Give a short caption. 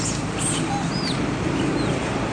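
Outdoor ambience.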